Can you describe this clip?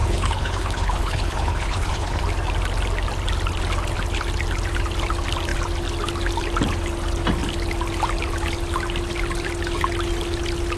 sonido de un pequeño rio a las afueras de un pueblo en Oaxaca, Mexico. a diferencia del anterior este es un chapoteo mas pequeño de la corriente
sound of a small river on the outskirts of a town in Oaxaca, Mexico. unlike the previous one, this is a smaller splash of the current of the river